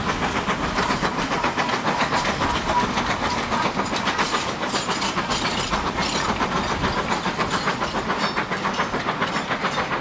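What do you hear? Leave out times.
Two steam locomotives double-heading a passenger train, working with heavy exhaust as they come past.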